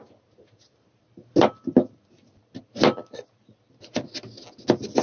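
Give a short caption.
Kitchen knife cutting through cherry tomatoes and knocking on a wooden cutting board.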